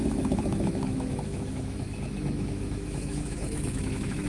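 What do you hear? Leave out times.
Small model stationary steam engines running on compressed air, a steady rapid chuffing and clatter of their valves and cranks.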